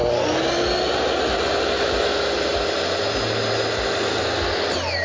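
Hitachi 10-inch miter saw's motor switched on, spinning up within about half a second to a loud, steady high whine with blade rush. Near the end its pitch drops steeply.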